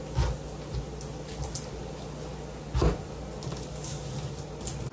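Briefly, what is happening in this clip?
Large kitchen knife chopping down through a whole pineapple onto a plastic cutting mat: about five sharp knocks.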